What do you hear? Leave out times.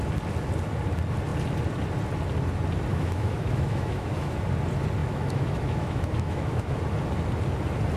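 Jet airliner taking off, heard from inside the cabin: the engines at takeoff power with a loud, steady low rumble through the takeoff and climb-out.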